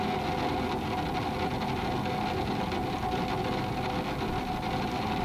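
Light rain falling on a skylight's glass pane: a steady, dense patter of small drops.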